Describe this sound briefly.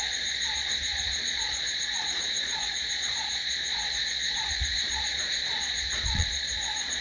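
Dense chorus of crickets trilling steadily.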